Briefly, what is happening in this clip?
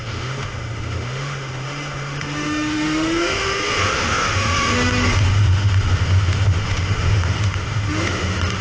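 Snowmobile engine under way, its pitch rising and falling several times as the throttle is worked, with scattered small ticks of snow thrown up against the machine.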